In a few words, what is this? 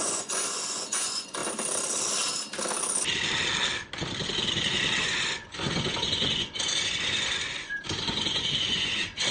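wood lathe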